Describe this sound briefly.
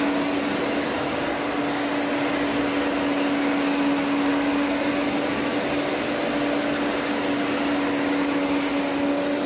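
Hoover Power Scrub Elite carpet cleaner with its hard-floor attachment running over a hard floor: a steady motor whine over a rush of suction.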